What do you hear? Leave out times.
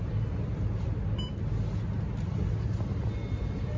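Scania K230UB single-deck city bus under way, heard from inside the passenger cabin: a steady low drone from its five-cylinder diesel engine and drivetrain.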